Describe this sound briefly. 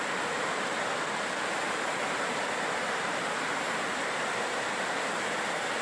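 A waterfall and creek rushing steadily.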